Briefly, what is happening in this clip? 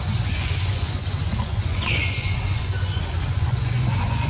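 Outdoor forest ambience.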